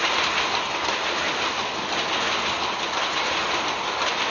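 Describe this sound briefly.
Indian Railways EMU local train passing at speed close by: a steady, loud rush of wheels on rail with a fast clickety-clack of wheels over the rail joints.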